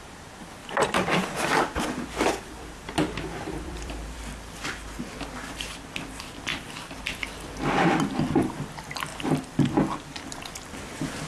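Silicone spatula mixing raw chicken pieces with egg and milk in a glass bowl: irregular wet squishing and sharp clicks, starting about half a second in.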